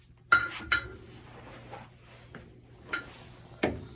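Sharp metallic clanks with a short ringing tail: two close together about half a second in, and two more near the end. A faint steady low hum runs underneath.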